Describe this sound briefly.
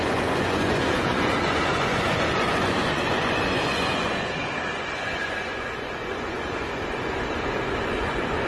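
Freight train of open wagons hauled by a Škoda class 44 electric locomotive passing at speed.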